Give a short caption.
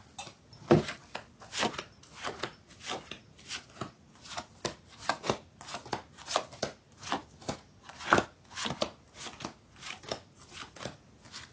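Tarot cards being shuffled by hand.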